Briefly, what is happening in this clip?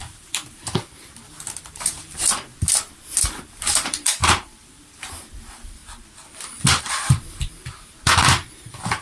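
Handling noise from a Zelmer Cobra 2000 Plus vacuum cleaner's hose, telescopic metal wand and floor nozzle as they are fitted together, with the motor off. Scattered clicks and knocks, and short scraping rasps.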